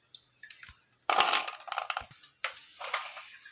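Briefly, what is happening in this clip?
Shelled green peas being washed by hand in water in a stainless steel bowl: irregular bursts of splashing and swishing as the hand stirs through them.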